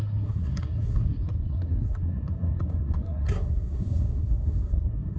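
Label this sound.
turn signal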